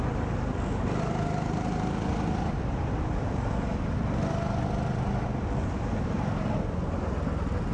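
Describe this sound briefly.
Go-kart engine at full throttle, heard from on board the kart, its pitch rising again and again as it accelerates out of each corner and dropping back into the next.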